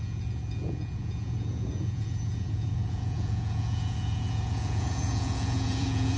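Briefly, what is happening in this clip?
CSX ES44AC diesel locomotive sounding its horn in four blasts.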